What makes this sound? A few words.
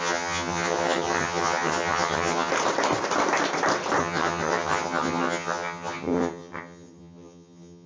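applause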